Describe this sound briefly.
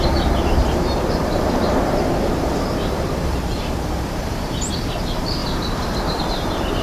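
Large helicopter's rotor and engine noise, a low rumble fading steadily as it flies away, with birds chirping now and then.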